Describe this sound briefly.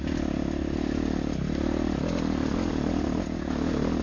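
Motorcycle engine running and revving up and down over rough ground, with clattering and scraping.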